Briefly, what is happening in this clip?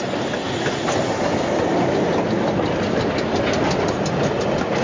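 Narrow-gauge steam train of wooden vans and wagons passing close by, its wheels clicking over the rail joints.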